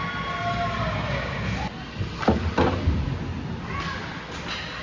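Spectators shouting in an ice hockey rink over a steady low rumble of play, with a few sharp knocks about halfway through that are the loudest sounds.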